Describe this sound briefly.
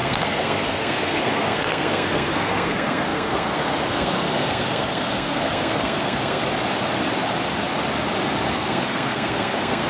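Waterfall and fast water rushing in a steady, dense roar.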